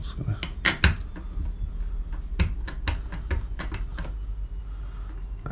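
Clear acrylic stamp block and ink pad handled on a craft mat: a string of light clicks and taps as the stamp is inked, the sharpest two about half a second in.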